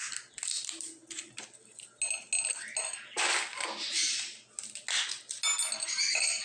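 Dry fava bean pods crackling and snapping as they are broken open by hand, with the beans clinking onto a ceramic plate. About halfway through, the dry pods in a glass bowl rustle as a hand reaches in.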